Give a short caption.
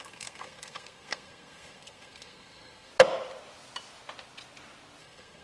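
Hand tools clicking and clinking against metal as bolts are unscrewed with a 10 mm socket: scattered, irregular clicks.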